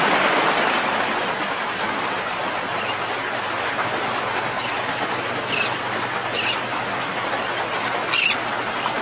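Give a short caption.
Outdoor bird ambience.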